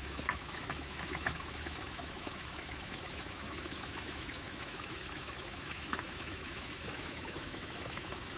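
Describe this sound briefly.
Shallow rocky stream trickling, with a handful of sharp knocks and splashes as hands shift stones in the water. A steady high insect drone runs underneath.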